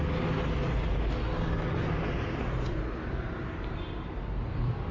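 Road traffic: motor vehicle engines and tyre noise, loudest in the first couple of seconds and then easing a little.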